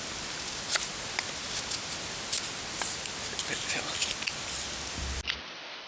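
Knife blade whittling a small wooden peg: irregular sharp cuts and scrapes as shavings come off, about half a dozen strong ones, over a faint steady hiss.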